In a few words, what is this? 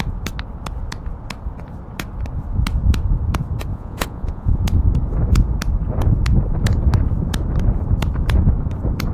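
wind noise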